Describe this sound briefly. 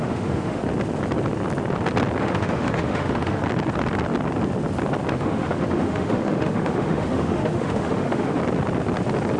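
Wind rushing over the microphone of a moving Vespa 300 Sei Giorni scooter, with the scooter's single-cylinder engine running underneath.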